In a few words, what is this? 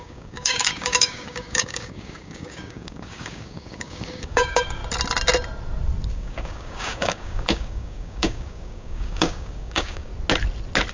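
ice chopping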